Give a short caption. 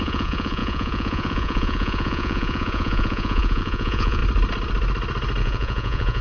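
Yamaha WR four-stroke single-cylinder dirt bike running hard on a rough trail, heard from the bike itself.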